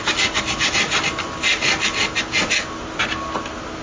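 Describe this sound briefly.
X-Acto knife blade scraping and cutting through the soft refractory body of a microwave kiln, in many quick, irregular scraping strokes.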